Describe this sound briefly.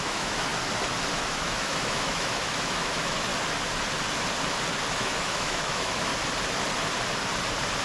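Steady rush of flowing water from the river and falls, an even hiss that stays level throughout.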